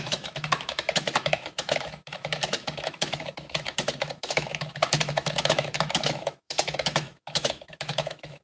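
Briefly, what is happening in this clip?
Rapid typing on a computer keyboard: fast runs of key clicks broken by several short pauses, over a steady low hum.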